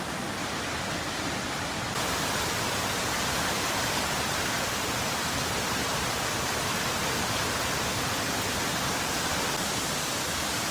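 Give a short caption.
Floodwater rushing and churning in a swollen river pouring over a dam.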